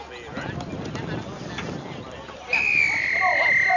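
Referee's whistle blown in one long, steady blast of about a second and a half, loudest at the very end, signalling the restart of play. Before it, spectators' voices chatter.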